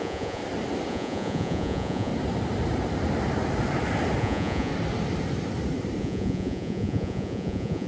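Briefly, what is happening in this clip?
Ocean surf breaking and washing up a beach, a steady rush that swells and eases, with wind rumbling on the microphone.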